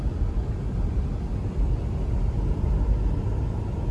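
Car driving on a snowy road, heard from inside: a steady low rumble of tyres and engine.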